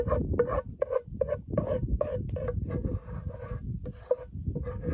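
A spoon scraping the inside of a round container in quick repeated strokes, about three a second, as the contents are scooped out. The container rings faintly with each stroke.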